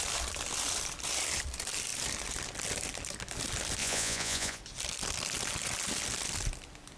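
Paper burger wrapper crinkling and rustling as it is peeled open around a burger, dying away shortly before the end.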